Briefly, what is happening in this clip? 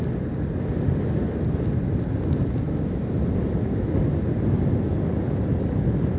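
Steady low wind rush over the microphone of a motorcycle riding at road speed, mixed with the bike's engine and road noise.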